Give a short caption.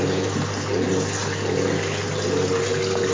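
Steady running, splashing water from a large reef aquarium's circulation and filtration, over a constant low hum.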